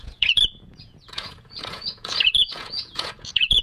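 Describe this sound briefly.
Caged prenjak merah giving its agitated fighting call.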